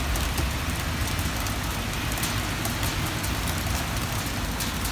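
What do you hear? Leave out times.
Heavy rain falling steadily on paving and gravel, a continuous hiss. Occasional sharp ticks come through it, drops landing close by.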